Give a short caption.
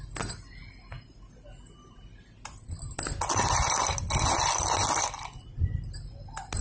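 Broken slate pencil pieces clinking together and against a glass bowl as they are handled: a few sharp clicks.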